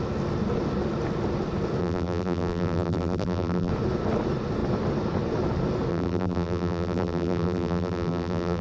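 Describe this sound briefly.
Steady wind and road rumble picked up by a handlebar-mounted bicycle camera while riding along a smooth road.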